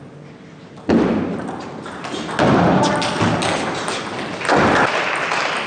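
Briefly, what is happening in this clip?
Table tennis rally: the celluloid ball tapping off bats and table.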